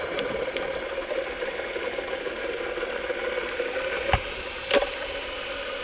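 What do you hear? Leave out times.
Underwater sound heard through a GoPro's waterproof housing: a muffled rush of water with a steady hum and scattered knocks.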